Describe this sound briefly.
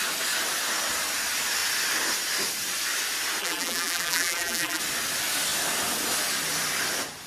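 Pressure washer lance spraying a jet of water onto a van's bonnet and engine bay, a steady loud hiss.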